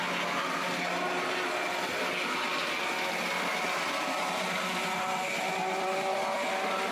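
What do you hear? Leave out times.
Model locomotive's small electric motor whining steadily as a 4mm-scale model train runs along the track, with the hiss and rumble of wheels on the rails.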